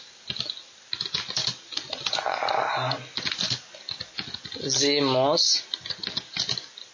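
Typing on a computer keyboard: an irregular run of key clicks as words are typed, with a short spoken word about four and a half seconds in.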